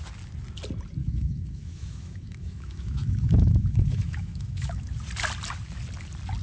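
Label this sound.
water splashing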